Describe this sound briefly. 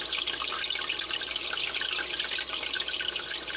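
Aquarium water trickling and splashing: a steady, hissy patter with small drips throughout.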